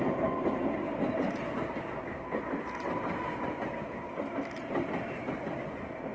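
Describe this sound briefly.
Legacy-fleet BART train pulling into the station close by: a steady rumble of wheels on rail with light clicking and a faint high whine, easing off gradually as the train slows.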